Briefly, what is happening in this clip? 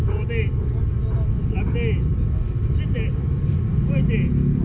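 Background chatter from a street-market crowd, scattered voices overlapping, over a steady low rumble.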